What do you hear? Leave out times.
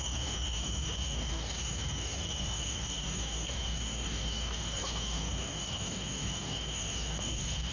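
Steady chorus of insects, a constant high-pitched drone at a few fixed pitches, with a low rumble underneath.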